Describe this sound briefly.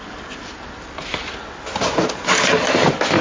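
Hands handling cardboard packaging inside a box: irregular rustling, scraping and light knocks.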